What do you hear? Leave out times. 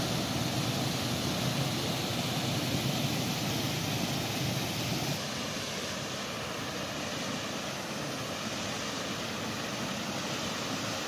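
Water pouring over a small stone weir and down a channel's steps.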